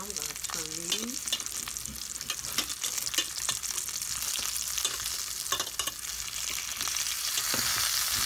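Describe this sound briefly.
Potato wedges sizzling steadily in oil in a stainless steel skillet.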